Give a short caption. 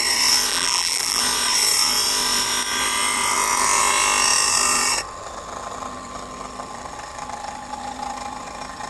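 Bench grinder wheel grinding a tungsten-carbide-tipped planer blade held against it by hand.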